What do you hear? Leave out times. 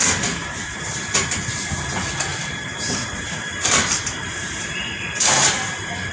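Hand-held power grinder working the welds on a steel-tube trolley frame: a faint steady whine with short hissing grinding passes.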